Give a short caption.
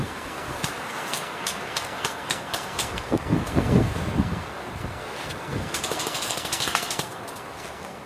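Leaves and branches rustling, with twigs crackling, as someone pushes through dense scrub.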